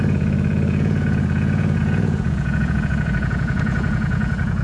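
Can-Am ATV engine running steadily at low throttle while the quad rolls through shallow muddy water, with a faint steady high whine above the engine note, which shifts slightly about two seconds in.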